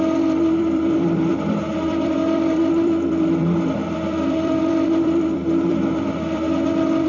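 Ghost Gunner 3S desktop CNC mill's spindle running with a steady whine as its end mill cuts into a steel Glock 19 slide.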